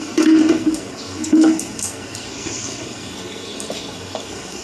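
Stainless steel mixer-grinder jar knocking against the plastic base as it is set in place, three clunks in the first two seconds, then quiet with the motor not yet running.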